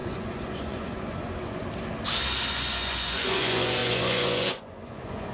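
Milwaukee Fuel cordless ratchet running a bolt on a metal fan housing: a loud motor whine starts a little over one and a half seconds in, lasts about two and a half seconds, and cuts off suddenly.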